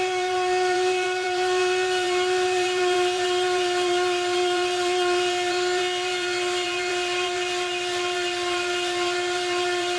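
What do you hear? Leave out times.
Handheld electric sander running at a steady high-pitched whine, its pad rubbing against the edge of an oak board as the handle of a strop paddle is sanded and shaped.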